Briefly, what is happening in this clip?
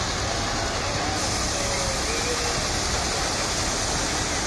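Crane barge's engine running steadily while the concrete block hangs on the hook, a continuous rumble and hiss with no clear rise or fall.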